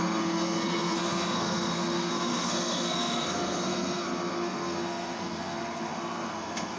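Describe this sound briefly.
Metro-North BL20GH diesel locomotive running past with its passenger coaches: a steady engine drone over rolling wheel and rail noise.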